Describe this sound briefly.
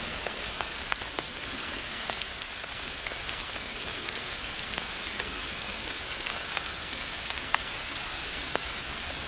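Steady rain falling on leaves and a wet path.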